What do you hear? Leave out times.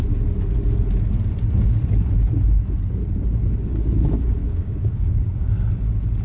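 Car interior rumble while driving slowly over a rough, wet, debris-strewn road.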